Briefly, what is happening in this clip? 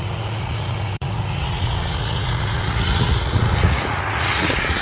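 Tractor diesel engine running while pulling a harrow.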